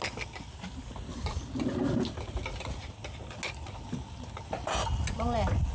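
Metal tongs and chopsticks clinking against a tabletop grill pan and dishes in several sharp clicks, with fish faintly sizzling on the grill.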